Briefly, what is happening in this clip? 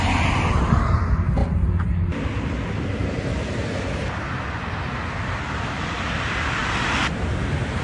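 Highway traffic passing at speed: a continuous rush of tyres and engines that swells as cars approach.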